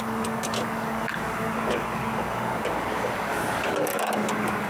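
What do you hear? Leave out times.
Hand ratchet and socket clicking as it backs a 1/2-inch nut off the starter solenoid's power terminal.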